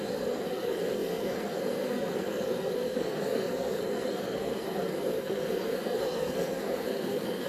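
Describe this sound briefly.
Forge running, a steady, even rushing noise that does not change, while blade steel is heated for annealing.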